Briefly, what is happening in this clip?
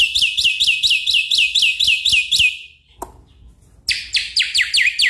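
Black-winged myna singing in full voice.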